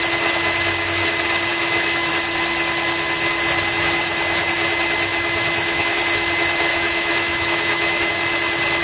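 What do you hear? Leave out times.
Cordless drill running steadily at constant speed, its bit grinding a hole into a glass bottle that is kept wet by a trickle of water.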